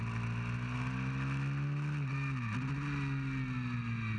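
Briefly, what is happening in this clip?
Onboard sound of a 190cc pit bike's single-cylinder four-stroke engine at racing pace, its pitch climbing and falling in long sweeps as the bike accelerates and brakes for corners.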